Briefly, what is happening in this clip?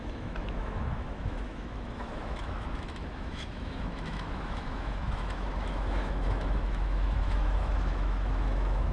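Street traffic noise around a moving bicycle.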